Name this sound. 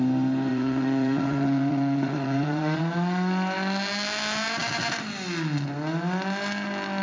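car engine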